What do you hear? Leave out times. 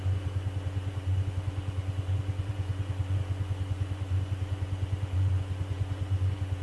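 Steady low electrical buzz with a fast flutter and a faint high whine over it: the background hum of an air traffic control radio channel recording while no one is transmitting.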